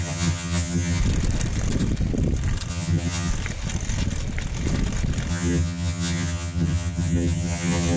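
Mountain bike rolling over a loose gravel trail: tyres crunching on small stones under a steady wind rumble on the microphone.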